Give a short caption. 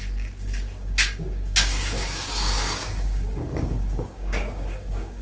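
Scattered knocks and clatters of kitchen handling.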